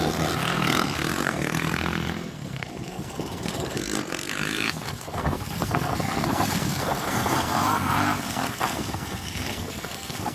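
Racing quad (ATV) engines revving hard as the quads pass close by one after another, the pitch rising and falling with the throttle.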